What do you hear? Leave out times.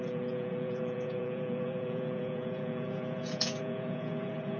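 Steady hum of a Ninja Foodi XL Grill's fan running while it preheats on air crisp, with a few sharp clicks of kitchen shears snipping through catfish.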